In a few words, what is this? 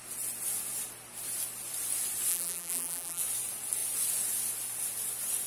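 tinsel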